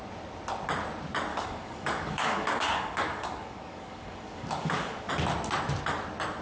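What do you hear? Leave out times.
Table tennis rally.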